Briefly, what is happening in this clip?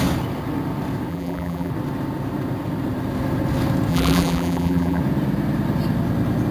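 Mercedes-Benz Citaro G C2 articulated bus idling while stopped.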